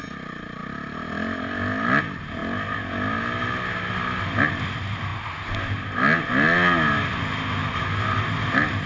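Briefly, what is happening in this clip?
Yamaha motocross bike's engine, heard from the onboard camera, revving up and down repeatedly as it rides the dirt track. Occasional sharp knocks cut through, and wind rushes on the microphone.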